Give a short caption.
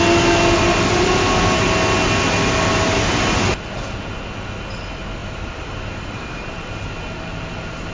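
Woodworking machinery running in a furniture workshop.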